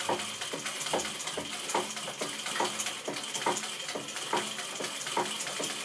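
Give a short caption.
A vintage 1920s Singer 15K treadle sewing machine stitching steadily.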